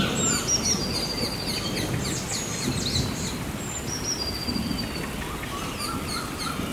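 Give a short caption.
Many birds chirping and whistling.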